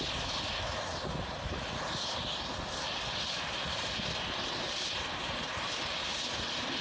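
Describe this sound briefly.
Turboprop engines of fire-fighting air tankers running on the ramp: a steady engine drone.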